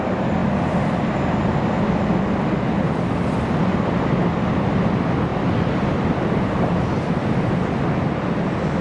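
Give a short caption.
Boeing jetfoil running foilborne at speed: the steady whine of its gas turbines over the rush of its waterjet spray.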